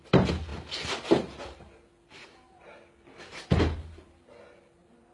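Two heavy thuds of a person's body hitting a carpeted floor during clumsy floor acrobatics, about three and a half seconds apart, with a few smaller knocks after the first.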